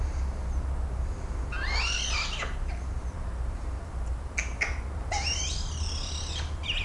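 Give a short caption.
Hand-reared fledgling Eurasian magpie giving harsh, raspy begging calls as it is hand-fed.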